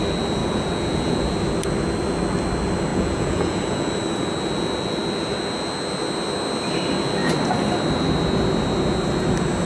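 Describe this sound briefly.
Stadler FLIRT electric multiple unit creeping slowly into a station: a steady low hum and rolling noise with a faint steady tone and a couple of faint clicks.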